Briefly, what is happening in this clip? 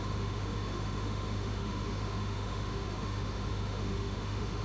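Outdoor air-conditioning condensing unit running steadily: the compressor's low hum under the condenser fan's even rush, with a thin steady whine above. The compressor is running on an R-410A system that is low on charge and being topped up, and has started to sound a little more normal.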